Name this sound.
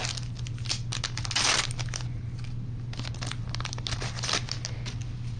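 card pack wrapper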